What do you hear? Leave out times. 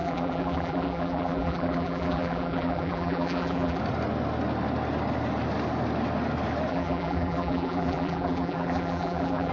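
Tractor engine running steadily as it pulls a potato digger, together with the rattle of the digger's rod-chain elevator sifting soil and potatoes.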